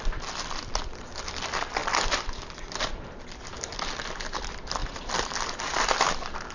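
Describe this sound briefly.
Clear plastic bag crinkling and rustling irregularly as it is unwrapped from a packaged item by hand.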